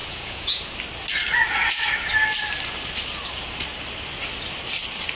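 A rooster crows faintly once, about one and a half seconds in, over scattered short, high chirps.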